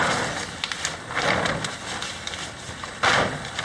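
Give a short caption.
A black plastic sheet being peeled off a gravel-filled form and shaken: rustling swishes with a few small clicks.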